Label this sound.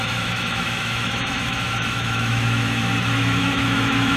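tractor engine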